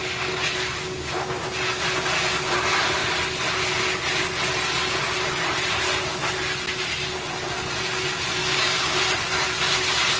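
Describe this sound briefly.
Pet grooming dryer (high-velocity blower) running steadily, air rushing out of its hose over a dog's coat, with a constant motor whine underneath.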